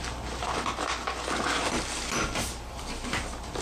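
Small plastic bags of frame-kit hardware crinkling and being set down on a wooden tabletop, with irregular clicks and clatter from the parts inside and one sharper knock about two seconds in.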